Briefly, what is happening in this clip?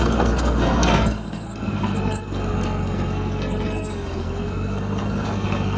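Diesel engine of a Komatsu D31PX crawler bulldozer running under working load, its note shifting up and down as it pushes fill. The sound breaks off abruptly a few times.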